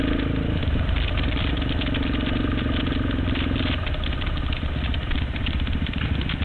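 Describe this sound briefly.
Dirt bike engine running on a trail ride.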